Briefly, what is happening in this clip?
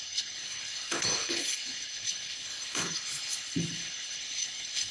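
Kitchen knife tapping and scraping against a stainless steel plate while cutting a firm block of paneer: about ten short, sharp clicks and taps, spread out irregularly, over a steady faint hiss.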